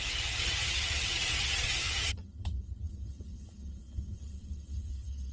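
Saucepan of apples cooked in butter and sugar sizzling loudly as blackberries are tipped in. The sizzle cuts off abruptly about two seconds in. After that there is only a quiet, steady low hum with a few faint knocks as the fruit is stirred with a spatula.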